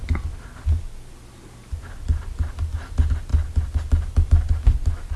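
Pen stylus tapping and scratching on a tablet screen during handwriting: a run of small, irregular taps and knocks, sparser for a moment about a second in.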